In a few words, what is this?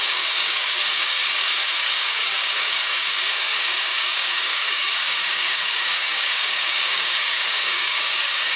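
angle grinder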